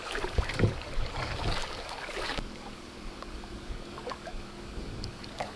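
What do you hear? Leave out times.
Creek water splashing and sloshing.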